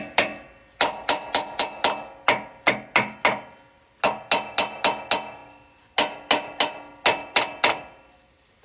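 Hammer blows on the steel wheel hub of a Nissan forklift, metal on metal with a short ring after each strike, about two dozen in quick runs of four to seven with short pauses between, and one last blow near the end. The hammering is part of freeing a wheel whose brake has seized.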